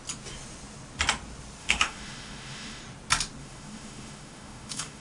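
Keys pressed on a computer keyboard: about five separate sharp clicks at irregular intervals over a faint background hum.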